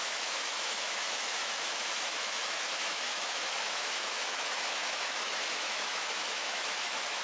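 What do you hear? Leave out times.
Steady, unbroken rush of a waterfall pouring over rocks into a pool and on down a rocky mountain stream.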